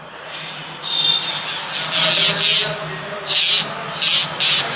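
Fitspark Eagle iMax action camera's built-in speaker playing back a mic-test recording as a run of short, hissy, crackly bursts starting about a second in. The poor sound is what the owner takes for a faulty external mic or mic port.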